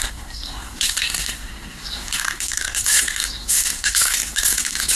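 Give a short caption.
Aerosol can of flat maroon spray paint being sprayed in short hissing bursts, with the mixing ball rattling, dusting a light guide coat over body filler ahead of block sanding.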